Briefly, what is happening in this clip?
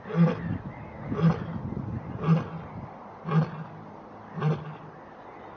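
Lioness roaring.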